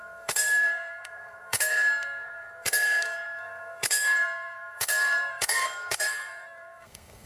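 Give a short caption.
Taurus TX22 .22 LR pistol fired unsuppressed, about eleven shots at a steady, unhurried pace.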